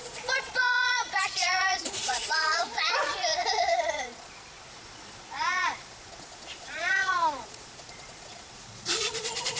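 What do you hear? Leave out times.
A boy's high-pitched, wordless vocal noises: squeals and sliding calls in short bursts.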